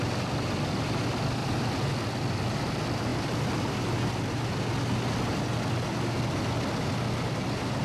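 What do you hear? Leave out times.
Allis-Chalmers self-propelled combine harvesting grain under load: a steady engine hum mixed with the continuous noise of the threshing and cleaning machinery.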